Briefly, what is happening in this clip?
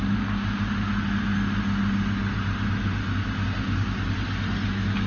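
Diesel engine of a demolition excavator running steadily while its hydraulic grapple works, with a few sharp knocks from the wreckage and a faint wavering high whine.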